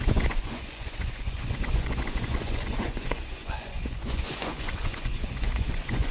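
Electric mountain bike rolling down a trail deep in wet leaves: tyres running over leaves and roots, with frequent short clicks and knocks from the bike rattling over bumps and a low rumble throughout.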